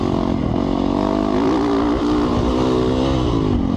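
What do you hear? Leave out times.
Motocross dirt bike engine heard from on board, repeatedly revving up in pitch and dropping off sharply as the rider throttles on and off and shifts through the gears.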